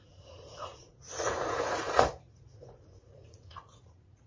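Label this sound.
noodle slurping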